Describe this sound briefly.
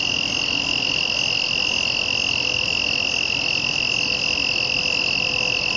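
Crickets and other insects trilling steadily in a high-pitched chorus.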